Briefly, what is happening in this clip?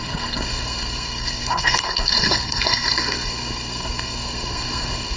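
Water sloshing and lapping as a hooked trout is played at the surface of a shallow stream.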